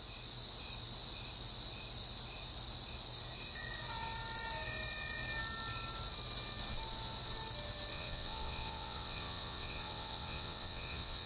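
Insect chorus, cricket-like: a steady high hiss with a short chirp about three times a second, fading in. From about three and a half seconds in, scattered clear held notes at different pitches join it, over a low hum.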